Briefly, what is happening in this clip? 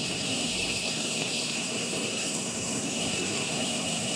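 MS Bead Mill 1L type B, a horizontal lab bead mill, running: a steady machine whine with several high steady tones over a noisy hum.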